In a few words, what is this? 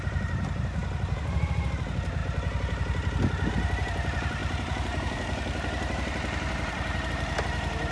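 motorcycle engine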